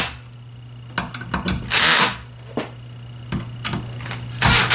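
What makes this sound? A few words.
power screwdriver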